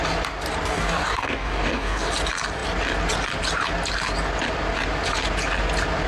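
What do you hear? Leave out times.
Chunks of freezer frost being bitten and chewed: many short, crisp crunches in irregular runs, over a steady low hum.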